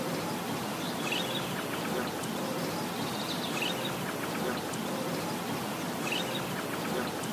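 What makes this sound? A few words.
bird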